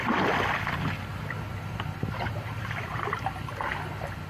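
Shallow water splashing and sloshing as people wade and drag a fine-mesh fishing net through it by hand. There is a louder splash just after the start, then a string of smaller splashes.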